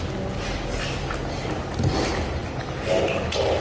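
Wet chewing and smacking of pets eating watermelon, with scattered small clicks and a thump about two seconds in.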